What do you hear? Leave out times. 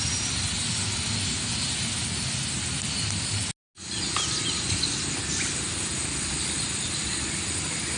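Steady high-pitched insect chorus.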